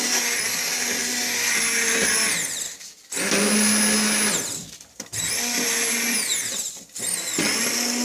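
Hand-held immersion blender puréeing cooked vegetables in a pot of soup. It runs in about four bursts with short pauses between them. Its whine rises as each burst starts and falls as it stops.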